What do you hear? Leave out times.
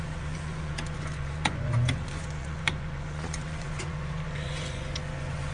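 A car engine idling with a steady low hum.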